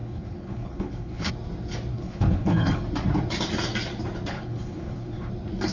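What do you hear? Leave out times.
Kitchen handling noises: a few clicks and knocks.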